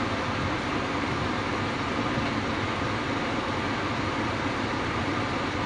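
Scania P310 fire truck's diesel engine idling steadily, heard from inside the cab.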